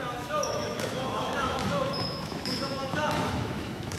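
A basketball dribbled on a hardwood gym floor, with sneakers squeaking sharply a couple of times, amid players' and spectators' voices echoing in the gym.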